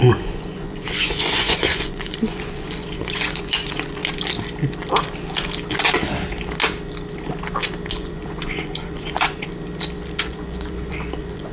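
A person slurping and chewing Korean black bean noodles close to the microphone: wet slurps and sharp chewing clicks, busiest in the first half and sparser toward the end, over a faint steady hum.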